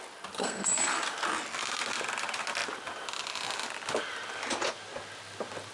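A door being opened and let shut: a latch click with a short high squeak, then a run of rattling clicks. A few separate knocks follow, likely footsteps.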